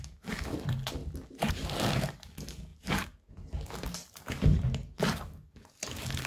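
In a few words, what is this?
slime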